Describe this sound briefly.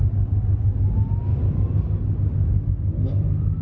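A car engine idling with a steady low rumble, heard from inside a car.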